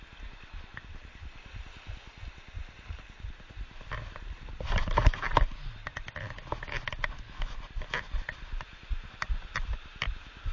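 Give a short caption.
Shallow mountain creek rushing and splashing over boulders, a steady rush. Short knocks and low thumps come over it.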